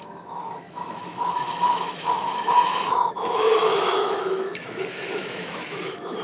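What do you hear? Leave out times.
Electric model train running on plastic track.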